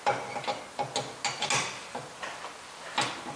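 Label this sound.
wheel brace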